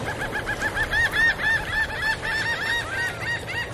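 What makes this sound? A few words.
bird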